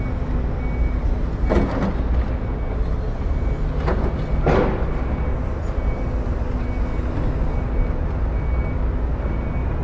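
Steady low rumble of street traffic with a faint high beep repeating about once a second from a vehicle's reversing alarm. Two short, louder noisy swells come about one and a half and four and a half seconds in.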